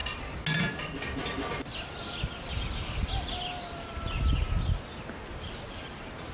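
The metal firebox door of a brick stove clangs shut once, with a short metallic ring. Then small birds chirp and whistle outdoors, with a low rumble a little after the middle.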